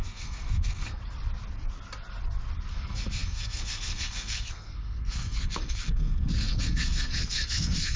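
Rust being scraped off the steel underside of a Thwaites dumper by hand, in quick repeated scraping strokes, about five a second, with a pause in the middle.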